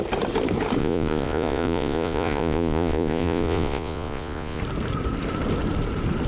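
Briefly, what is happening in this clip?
Mountain bike rolling over stone steps and cobbles, its tyres, suspension and frame rattling on the stones.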